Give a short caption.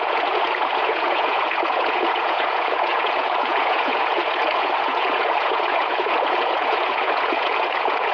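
Small stream flowing and splashing steadily over a low cascade.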